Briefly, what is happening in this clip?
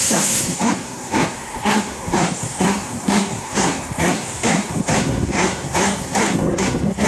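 LMS Black Five 4-6-0 steam locomotive No. 45379 with a loud steady hiss of escaping steam.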